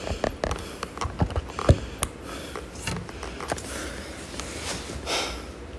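Handling noise from a phone on a wooden table: scattered light taps, clicks and knocks at an irregular pace as it is adjusted, with a short breath about five seconds in.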